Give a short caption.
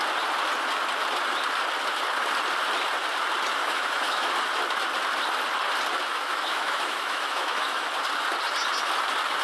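Steady rain falling, an even hiss that holds at one level throughout.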